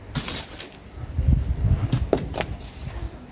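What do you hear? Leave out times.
A shovel digging into stony ground. Its blade strikes and scrapes stones with several sharp clinks, between dull thuds as it is driven in and levered.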